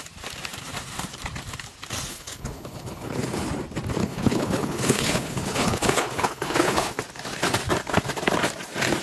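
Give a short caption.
Irregular rustling and crackling, made of many small clicks and crunches.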